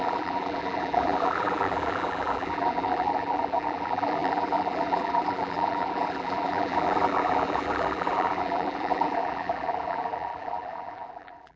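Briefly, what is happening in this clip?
Drill press running steadily while a 16 mm bit bores shallow 8 mm-deep holes into a scrap wood block.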